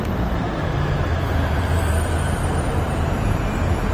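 Steady low rumble of city street traffic, with the drone of motor vehicles' engines.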